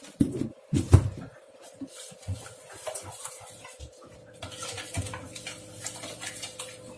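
Spoon knocking and clinking against a bowl while sugar is stirred into whisked curd: irregular knocks, the loudest about a second in, over a faint steady hum.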